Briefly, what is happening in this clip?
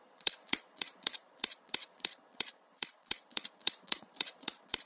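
Chef's knife slicing bitter melon (ampalaya) on a plastic cutting board.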